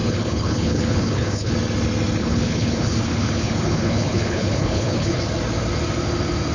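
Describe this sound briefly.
A 1995 BMW 320i's engine idling steadily, with the bonnet open, giving a constant low hum.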